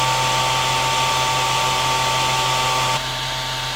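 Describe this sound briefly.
3D printer's cooling fans whirring.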